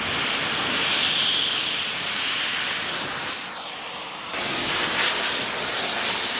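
QCC 4900 Series oxy-fuel powder cutting torch running, with iron powder fed into its oxygen jet as it cuts through stainless steel: a loud, steady hissing roar. The sound changes briefly about three and a half seconds in.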